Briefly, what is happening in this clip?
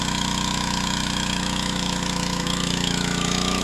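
Small petrol engine of a portable water pump catching on a pull-start and running steadily as it pumps water from a tank.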